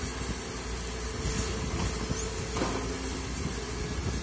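Komatsu PC200 hydraulic excavator's diesel engine running under load while it digs and lifts its bucket, with a steady whine over the engine and a single clunk about two and a half seconds in.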